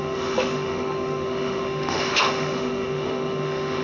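Steady low electrical hum, with a faint click about half a second in and a short soft tap about two and a half seconds in.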